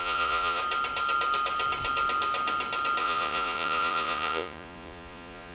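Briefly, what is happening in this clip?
Railway electric warning bell ringing rapidly and steadily, over a low rumble from the passing train.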